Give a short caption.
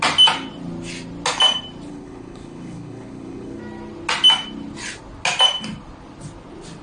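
Xiangqi pieces clacking down on the board as moves are played quickly: sharp clacks in clusters of two or three, some with a brief high ring.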